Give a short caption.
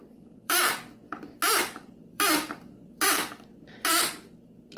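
A screw squeaking as it is turned by hand with a screwdriver into a metal mounting bracket and wooden plaque. There is one short squeak per twist.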